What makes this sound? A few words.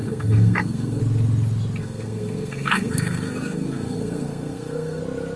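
dipstick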